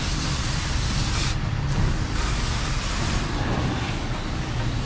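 12 V portable car washer's 80 W pump running steadily while its spray gun jets water: a low motor hum under a hiss of spray. The hiss drops out for a moment about one and a half seconds in.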